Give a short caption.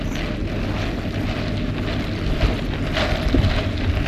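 Footsteps on pavement, irregular and faint, over a steady low rumble of wind on the microphone.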